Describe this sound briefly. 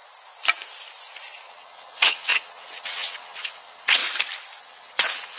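Crickets chirring in a steady high drone throughout.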